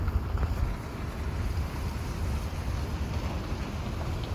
Soundscapes > Urban
A bus passing the recorder in a roundabout. The sound of the bus engine and sound of rain can be heard in the recording. Recorded on a Samsung Galaxy A54 5G. The recording was made during a windy and rainy afternoon in Tampere.